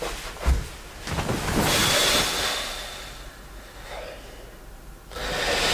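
A person flopping down on their back on a bed, with a broad rustle and huff about two seconds in, the loudest moment. Then a long, tired breath out near the end.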